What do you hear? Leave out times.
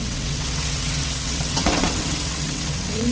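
Vegetables sizzling as they are stir-fried in a large kadhai.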